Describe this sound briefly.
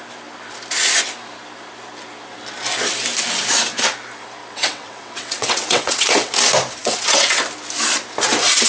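A cardboard shipping box being opened by hand.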